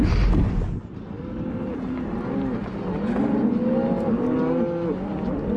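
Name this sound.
cattle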